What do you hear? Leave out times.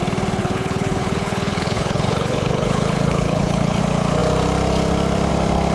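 Mini bike's Tillotson 212cc single-cylinder four-stroke engine running while the bike is ridden.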